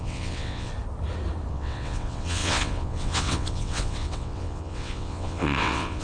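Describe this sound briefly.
Footsteps crunching through dry dead leaves, with the rustle and scrape of a hammock tree strap being wrapped around a trunk: scattered crackles over a low steady rumble.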